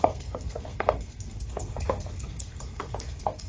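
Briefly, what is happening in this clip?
Robo Fish toy fish swimming in a plastic tub of water, their flapping tails making a rapid patter of small clicks and splashes that comes in busy runs with quieter stretches between.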